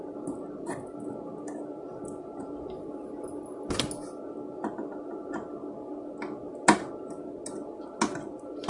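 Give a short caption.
Scattered faint clicks and light rattles of hookup wires being handled and pushed into the terminals of a circuit board, over a faint steady hum.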